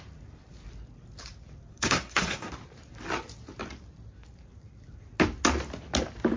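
Food preparation: irregular sharp knocks and clatters in small clusters, about two seconds in and again near the end.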